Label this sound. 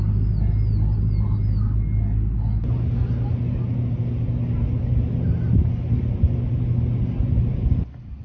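outdoor ambience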